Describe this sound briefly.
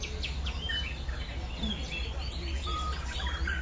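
Several caged white-rumped shamas (murai batu) singing at once against each other: dense, overlapping whistles, trills and rapid chattering phrases. A steady low rumble runs underneath.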